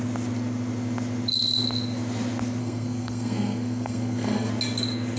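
A poodle eating dry food from a stainless steel bowl: faint crunching clicks and a few metallic clinks against the bowl, the loudest about a second in and two smaller ones near the end, over a steady low hum.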